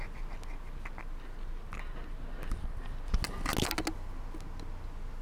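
A parrot in a dryer vent opening, clicking and scraping with a short run of sharp crunching sounds, the loudest cluster about three and a half seconds in, as it chews at the vent.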